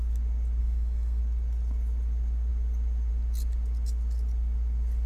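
A few faint, small metallic clicks and ticks as the parts of a Tactile Knife Co Rockwall folding knife are pressed and shifted by hand to line up the handle, back spacer and pocket clip, the clearest group about two-thirds of the way in. A steady low hum runs under it.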